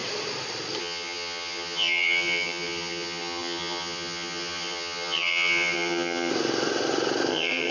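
Three short high calls from an animal, each sliding down in pitch, about three seconds apart, over a steady outdoor hiss. A low engine-like drone grows louder near the end.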